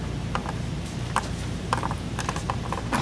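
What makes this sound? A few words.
footsteps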